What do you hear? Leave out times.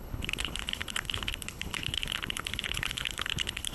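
Typing on a Bakeneko 60% mechanical keyboard with stock Durock Light Tactile switches, a polycarbonate plate and ABS keycaps. A few separate keystrokes come first.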